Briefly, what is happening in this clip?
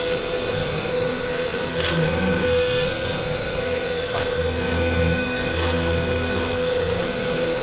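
Steady electrical hum with a high, thin tone near 500 Hz and fainter higher tones above it.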